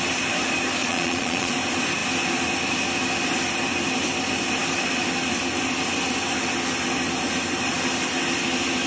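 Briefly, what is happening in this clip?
Horizontal band sawmill cutting lengthwise through a neem log: the band blade and its drive run steadily in the cut, giving a constant, even sound of a few held tones over a hiss.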